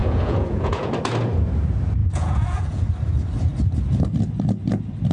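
The 1945 Ford fire truck's engine running, a steady low rumble with uneven pulses and a short break about one and a half seconds in.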